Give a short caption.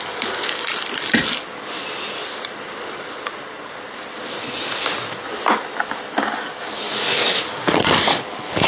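Crinkling and tearing of a drinking straw's wrapper as the straw is unwrapped and pushed into a chilled coffee cup.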